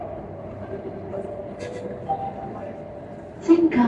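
Cabin noise of a C751C MRT train running into a station: a steady rumble with a faint steady whine. A spoken onboard announcement begins near the end.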